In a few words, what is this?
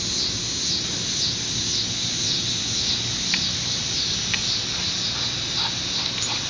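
insects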